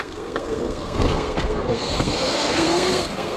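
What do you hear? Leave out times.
Electric dirt bike riding a rough trail: the motor's whine rises and falls in pitch with the throttle over steady tyre and ground noise.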